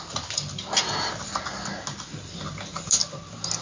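Small clicks and scraping of a thin metal tool against the plastic rear handle of a chainsaw as the pin is pushed out of the throttle trigger, with one sharp click about three seconds in.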